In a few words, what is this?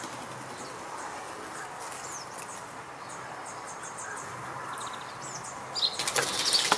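bathing birds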